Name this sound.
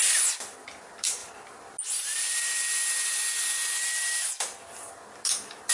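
hair styler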